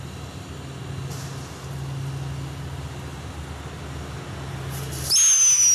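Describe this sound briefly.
Smoke firework tube burning with a steady rushing noise as it pours out coloured smoke.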